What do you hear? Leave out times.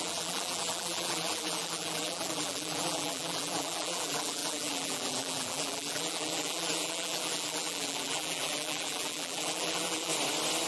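DJI Inspire 2 quadcopter in flight, its propellers and motors making a loud, steady whine of several pitches that waver slightly, over a hiss.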